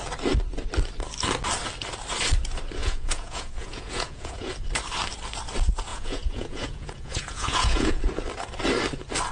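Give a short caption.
Close-up biting and chewing of dry, frost-coated ice.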